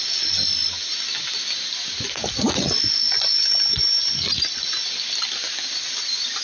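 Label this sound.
plastic bag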